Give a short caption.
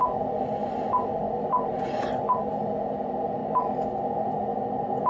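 Icom IC-705 touchscreen key beeps: about nine short beeps of the same pitch at uneven intervals, one for each letter or space typed on the on-screen keyboard, over a faint steady hiss.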